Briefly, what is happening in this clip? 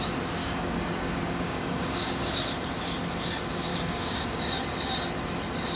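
Metal lathe running, its chuck spinning a brass fitting as the tool turns it down.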